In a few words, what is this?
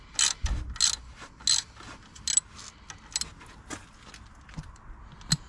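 socket ratchet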